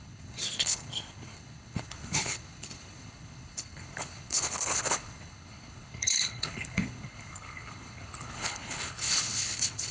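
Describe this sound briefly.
Blue coloured pencil scratching across paper in runs of shading strokes, starting and stopping irregularly.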